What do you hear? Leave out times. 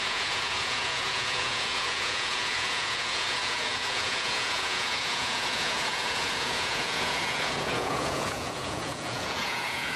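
A steam locomotive pulling a short goods train away.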